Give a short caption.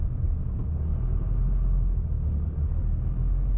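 Cargo truck driving slowly, heard from inside its cab: a steady low engine drone with road noise.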